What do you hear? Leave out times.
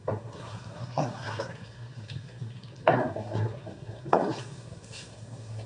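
Wooden spatula stirring thick, wet curry in a pan: irregular knocks and scrapes of the spatula against the pan, with soft squelching of the gravy, over a steady low hum.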